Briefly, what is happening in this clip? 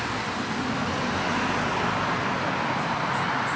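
Steady road noise of a car driving, with a low hum underneath.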